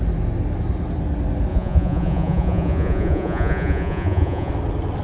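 Car engine running steadily, with a slight swell in level about halfway through.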